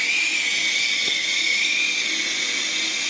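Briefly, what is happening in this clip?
Handheld soldering torch flame hissing steadily with a whistling tone while it heats a copper pipe joint on a zone valve for sweating, wavering briefly a few times as the flame is moved.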